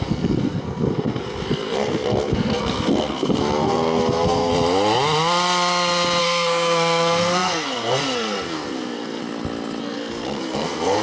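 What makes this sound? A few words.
chainsaw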